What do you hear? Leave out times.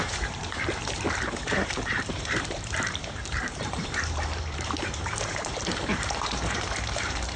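Domestic ducks quacking while they dabble in a muddy puddle.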